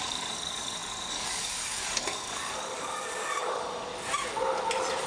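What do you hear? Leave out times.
Semi-automatic backlight module assembly machine running.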